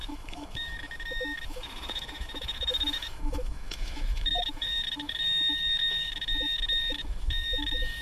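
Garrett pro-pointer pinpointer sounding a steady high-pitched tone that cuts in and out in stretches of a second or more as it is pushed through the soil in the hole, signalling that the buried coin is close by. Low scraping and rustling of soil and grass under the tone.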